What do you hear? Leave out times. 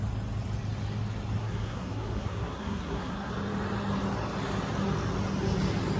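Street traffic: a motor vehicle's engine running with a steady low hum that grows louder.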